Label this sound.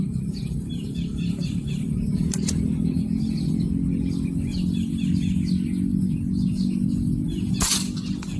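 air rifle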